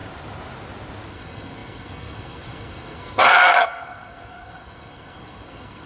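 Muntjac (barking deer) giving one loud, short bark about three and a half seconds in, then a shorter, fainter call near the end, over a steady background hiss.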